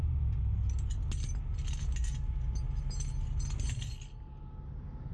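Heavy steel tow chain and chain binder clinking and rattling as they are handled, over a low steady engine rumble. The clinking stops and the level drops about four seconds in.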